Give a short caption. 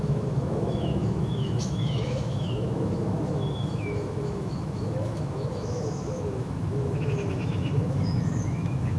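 Long-tailed tits calling as they settle to roost: thin, high, short notes and a few brief rattling trills, scattered throughout.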